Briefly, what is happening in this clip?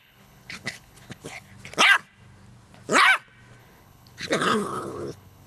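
Keeshond puppy barking in play at a dandelion seed head: about six short, high barks with gaps between them, the last one longer.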